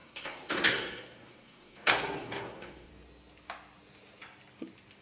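A door being unlocked and opened: a series of sharp latch and lock clicks and knocks. The loudest clack comes about two seconds in, with a low rumble after it as the door swings, followed by a couple of lighter clicks.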